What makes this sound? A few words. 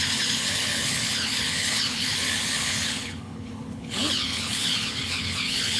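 pencil sharpener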